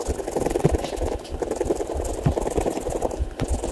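A coin scratching the coating off a paper scratch-off lottery ticket: faint, quick, irregular rasping strokes.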